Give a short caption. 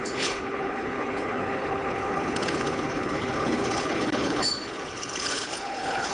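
Metal lathe drilling: a twist drill turning in the lathe chuck bores into a metal part held in a small three-jaw chuck, a steady running sound with a whine.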